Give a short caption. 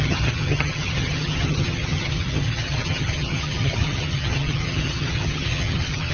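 Heavy rain beating on a moving car, heard from inside, over the steady low rumble of the car driving through water on a flooded street. Scattered sharp taps of drops break through the rain's hiss.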